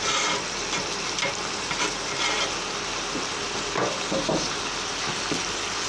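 Onions and tomatoes sizzling in hot oil in a stainless-steel frying pan as chopped pepper is scraped in off a chopping board and stirred with a silicone spatula. A few short scrapes and knocks of the spatula sound over the steady sizzle, the sharpest about three and a half seconds in.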